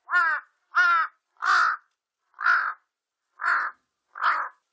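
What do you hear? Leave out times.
Large-billed crow calling.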